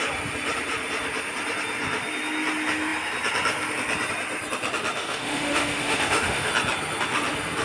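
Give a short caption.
Electric diamond core drill on a stand, boring an AC pipe hole through a building's outer wall.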